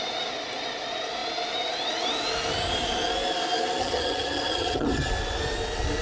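Small 4 V cordless screwdriver (the older Parkside model) running under load while it drives a screw, a steady geared-motor whine whose pitch drifts as the load changes. Two sharp knocks come near the end before it stops. It keeps turning under the load rather than cutting out into overload protection.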